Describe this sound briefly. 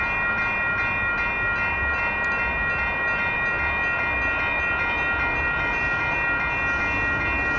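Railroad crossing signal bells ringing steadily and without a break.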